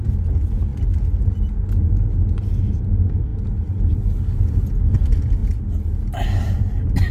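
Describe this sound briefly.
Low, steady rumble of a car's engine and tyres on a wet road, heard from inside the moving car.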